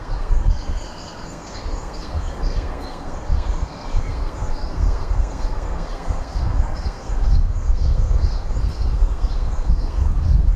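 A bird calling in a quick, even series of short high chirps, about three a second, that stops about eight and a half seconds in, over a loud, uneven low rumble.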